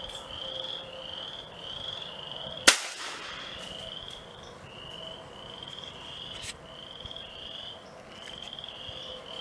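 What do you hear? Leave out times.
Duck calls quacked in four quick bursts.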